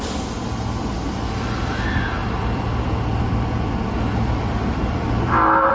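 Osaka Metro 22 series subway train standing at the platform with a steady low hum from its equipment. About half a second in there is a short hiss as the doors close. Near the end a louder burst of hiss and a low tone from the motors mark the train starting to pull away.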